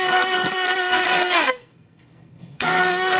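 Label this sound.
welding arc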